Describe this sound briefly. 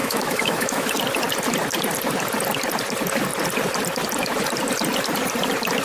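Shower water running steadily: a constant spray hiss with many small droplet splashes and ticks.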